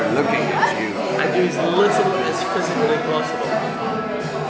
Explaining the LS 5 to a friend in a pub in Prague
How many are the fragments that constitute a life in recordings? My friend, a painter, mainly concerned with visual memories, wants to know what the little furry thing in my hand is good for...